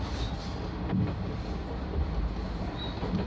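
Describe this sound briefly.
Isumi 350 diesel railcar running on jointed track.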